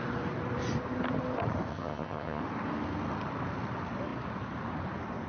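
Steady noise of road traffic from cars passing on the street, with wind on the microphone.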